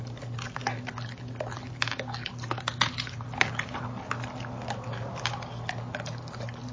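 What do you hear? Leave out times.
A pet wolf's teeth crunching on a hard sugar-shelled Jordan almond.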